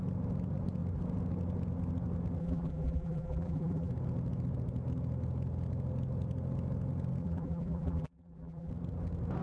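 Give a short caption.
A 1964 MGB roadster's four-cylinder engine running steadily as the car drives along, with road noise.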